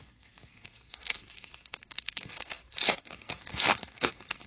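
A 2019 Topps Allen & Ginter baseball card pack's wrapper torn open and crinkled by hand: a series of short sharp rips and crackles, the loudest about three and about four seconds in.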